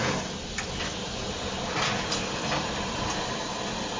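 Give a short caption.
Steam locomotive venting steam.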